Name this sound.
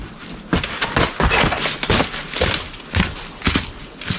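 footsteps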